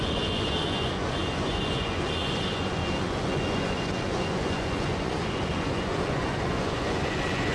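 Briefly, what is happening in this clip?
Busy road traffic over a steady low rumble.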